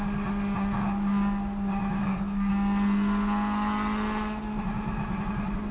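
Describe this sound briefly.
Car engine droning steadily at motorway cruising speed, heard from inside the cabin over continuous road noise. Its pitch drifts only slightly.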